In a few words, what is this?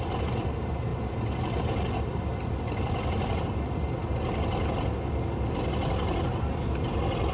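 diesel locomotive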